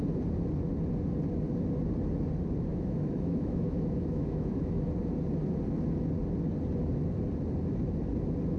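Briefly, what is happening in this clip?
Steady cabin noise inside an Airbus A321-231 in flight: the drone of its IAE V2500 turbofan engines mixed with the rush of air over the fuselage, with a low, even hum that holds its pitch.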